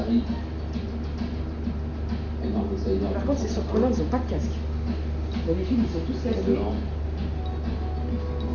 Le Pellerin, France - Coffeehouse morning
Un matin dans un café pmu autour de la piste cyclable la loire à velo.
A morning in a coffehouse around the "loire à vélo" bicycle path.
Fun fact : the only way to cross the river here is by boat.
/zoom h4n intern xy mic